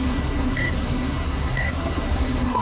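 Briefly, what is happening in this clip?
Workout countdown timer beeping.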